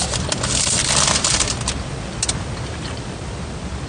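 Food packaging being handled: a cardboard box and clear plastic wrapper crinkling in a dense run of crackles over the first two seconds, with one more sharp crackle about two and a half seconds in.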